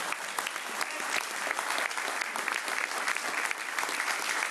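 A roomful of people applauding: dense, steady clapping of many hands.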